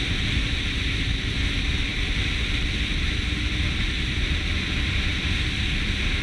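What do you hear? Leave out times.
Motorcycle riding at speed, heard as steady, loud wind rushing over the bike-mounted camera's microphone, with the rumble of the engine and tyres underneath.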